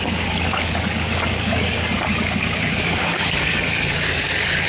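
Water trickling, with scattered small splashes and knocks in the first half; the trickling grows steadier and louder toward the end.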